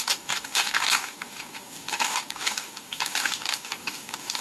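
Plastic pieces of a WitEden 2x3x4 camouflage puzzle cube clicking and clacking as its layers are twisted by hand, in several quick clusters of clicks.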